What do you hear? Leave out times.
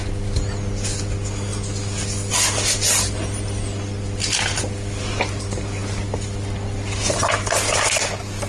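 Plastic liner film being handled and peeled off a phone's adhesive gasket: scattered crinkling, tearing rustles, the loudest one late on, over a steady low electrical hum.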